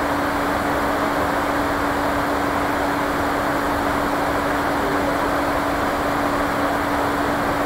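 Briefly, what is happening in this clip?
Steady background hiss with a constant low hum underneath, unchanging throughout, with no other sounds.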